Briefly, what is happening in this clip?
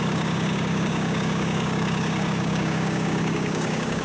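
2016 Kubota B26 compact tractor's diesel engine idling steadily.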